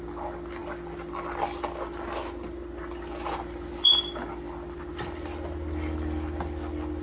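A small scrub brush working over a stainless-steel Ferris Smith tissue forceps in a basin of soapy water: irregular soft scrapes and sloshing. A single sharp, high-pitched ping about three and a half seconds in is the loudest sound.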